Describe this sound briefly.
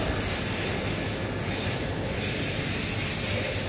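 Mazak Nexus 4000-III horizontal machining center running with a steady mechanical hum.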